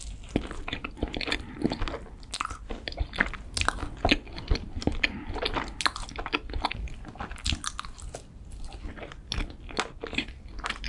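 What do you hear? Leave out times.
Close-miked eating of a banana Nutella doughnut: biting and chewing, a dense run of short sharp mouth sounds throughout.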